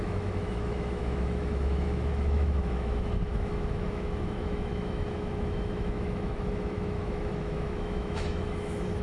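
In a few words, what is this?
paintball gun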